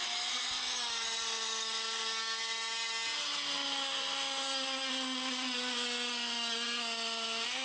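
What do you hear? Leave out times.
A small handheld power tool runs steadily against ceramic floor tile, its pitch dropping and rising as it bites and eases off.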